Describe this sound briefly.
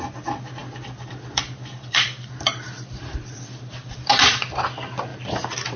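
White cardstock being handled and folded with a wooden bone folder: a few sharp paper clicks and taps.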